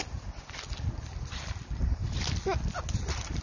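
Irregular crackling and snapping of dry leaf litter, twigs and fern stems as a person steps about and picks ferns by hand, over a steady low rumble. A brief voice is heard about two and a half seconds in.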